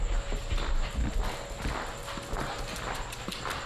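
A dog's claws clicking on a tile floor in irregular light taps that come quicker near the end, with some low rumble of camera handling in the first second.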